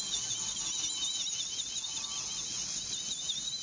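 Electric nail drill (e-file) running with a small bit against a fingernail, filing the old gel during a gel fill: a steady high whine that wavers up and down in pitch.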